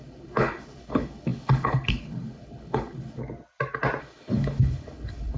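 Handling noise from two spinning fishing reels: an irregular series of sharp clicks and knocks as they are set down on a wooden table and their handles and parts are moved.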